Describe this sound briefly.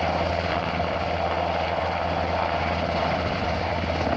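Search-and-rescue helicopter hovering low close by, its rotors and engines running steadily and loud.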